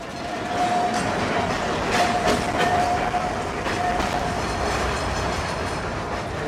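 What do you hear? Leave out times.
Open electric tram (Rio's Santa Teresa bonde) running on its rails, with a steady high whine and a few clanks.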